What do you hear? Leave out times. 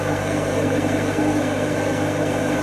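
Bosch Classixx dishwasher running mid-cycle.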